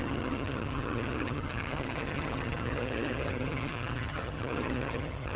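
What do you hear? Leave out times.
Hardtail mountain bike's tyres rolling fast over a hard-packed dirt and gravel trail, with the bike rattling over the bumps and wind buffeting the camera's microphone in a steady roar.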